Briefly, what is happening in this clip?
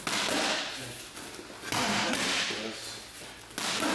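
Boxing gloves smacking into focus mitts during pad work.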